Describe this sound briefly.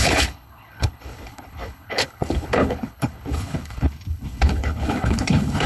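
A vehicle center console being worked out of and into the gap between the front seats by hand: irregular rubbing and scraping with scattered knocks and clicks.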